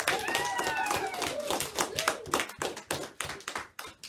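A small group clapping by hand, with high children's voices calling out over the claps; it cuts off suddenly just after the end.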